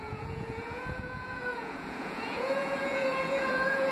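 A voice singing long held notes that glide slowly up and down in pitch, growing louder in the second half.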